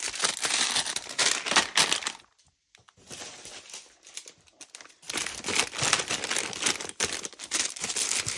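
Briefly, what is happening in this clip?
Plastic-wrapped chocolate packs and sweet bags crinkling and rustling as they are pushed into a cardboard box.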